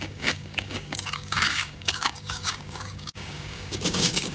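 A person biting and chewing chunks of freezer frost: a run of irregular crunches, the loudest just after four seconds in, over a steady low hum.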